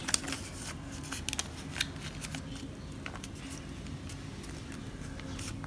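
White paper being folded and creased by hand for an origami bird: soft scattered crinkles and ticks, two sharper ones about a third of a second and two seconds in.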